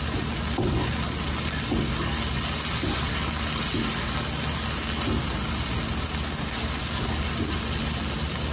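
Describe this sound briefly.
Diced chicken and Italian sausage frying in a skillet with a steady, low sizzle as they are stirred in with a silicone spatula. A few light knocks.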